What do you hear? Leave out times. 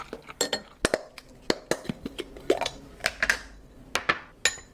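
Chopsticks clinking and scraping against ceramic bowls and dishes, with some chewing, as food is eaten.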